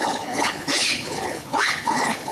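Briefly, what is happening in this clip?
Macaques calling in a series of short, separate cries and squeaks.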